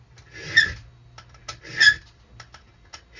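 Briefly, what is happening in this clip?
Hand file rasping across a key blank clamped in a small bench vise.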